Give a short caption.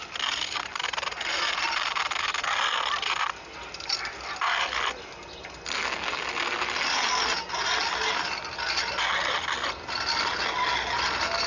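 Bicycle converted to ride on a railway rail, rolling along the track: a continuous metallic rattle and ticking of its drivetrain and rail-guide wheels on the steel rail, with irregular louder clusters of clatter and a few brief lulls.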